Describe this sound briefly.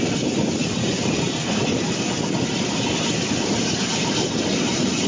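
Steam-hauled train on the move, heard from just behind the tender of LNER A4 locomotive 4464 Bittern: a steady rush of wheel-on-rail running noise mixed with wind and hiss.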